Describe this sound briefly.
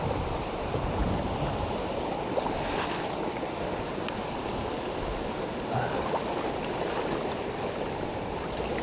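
Rushing current of a fast tributary stream, a steady noise, with a few brief clicks scattered through it.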